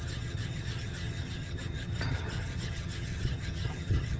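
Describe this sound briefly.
Back of a cue tip rubbed round and round on 220-grit sandpaper: a quiet, steady scratching, roughing the base so the glue will hold.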